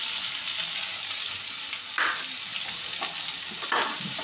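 Chopped onions sizzling steadily in hot coconut oil in an aluminium kadai, just added to be softened, with two sharp pops, one about two seconds in and one near the end.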